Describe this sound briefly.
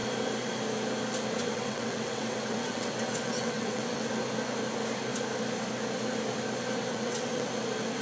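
Steady hum of the running EVG 520IS wafer bonder station, several steady tones over a noise bed. A few faint clicks sit on top of it.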